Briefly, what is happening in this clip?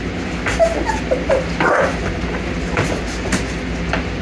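Mini Bernedoodle puppies whimpering and giving short high yips as they play.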